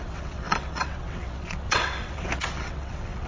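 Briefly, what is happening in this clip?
Pickaxe chopping into a thin old asphalt driveway surface.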